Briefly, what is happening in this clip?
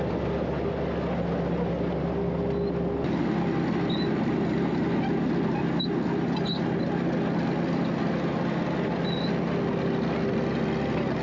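1950s Caterpillar D6 crawler dozer's diesel engine running steadily as the machine crawls along on its steel tracks, with occasional short high squeaks.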